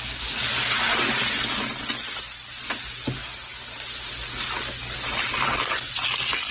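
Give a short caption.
Soapy sponges squeezed and worked in a bucket of pine cleaner suds: wet squishing and the sizzling crackle of suds.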